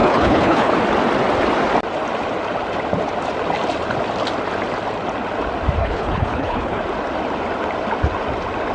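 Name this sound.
river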